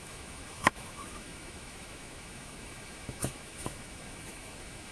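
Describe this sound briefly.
Chef's knife slicing bell peppers and striking a wooden cutting board: sharp, irregular chops.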